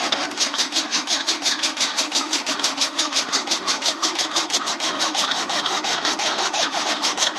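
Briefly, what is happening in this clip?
Miniature chaff cutter driven by a small motor through a rubber-band belt, its blade wheel chopping fresh grass fed by hand into short pieces. It makes a rapid, even chopping rhythm over the running motor.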